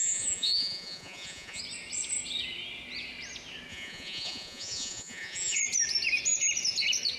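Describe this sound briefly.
A chorus of songbirds.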